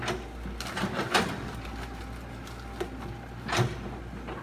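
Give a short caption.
Kobelco hydraulic excavator's diesel engine running steadily while its bucket tears out a bamboo clump.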